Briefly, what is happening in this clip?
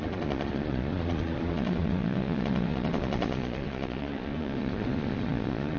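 Heavy diesel vehicles running on a highway: steady engine notes that change pitch in steps, over continuous road noise with a rapid rattling clatter.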